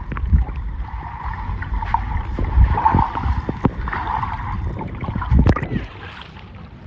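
Motorboat under way on open water: a loud rumble of engine, water and wind on the microphone, broken by irregular hard thumps. The noise drops sharply about six seconds in.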